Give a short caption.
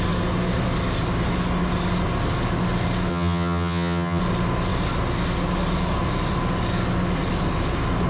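Steady, constant drone of running machinery in a ship's engine room, with a low hum and a faint steady tone above it.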